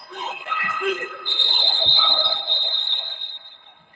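Referee's whistle: one long, steady, high blast starting about one and a half seconds in and lasting over two seconds, the loudest sound here, stopping play. Before it there are shouts from players and spectators in the gym.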